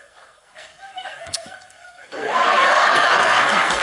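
Audience breaking out in laughter and applause about two seconds in, after a quiet stretch with a faint click.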